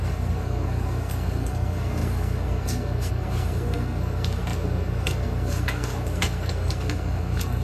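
A steady low room hum, with faint scattered clicks and ticks as playing cards are picked one by one from a deck fanned out on a cloth-covered table.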